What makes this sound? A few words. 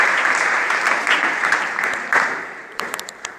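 audience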